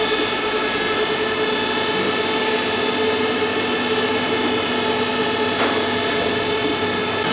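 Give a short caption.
Steady drone of print-shop machinery running, a blend of several constant tones that holds the same pitch and pace throughout.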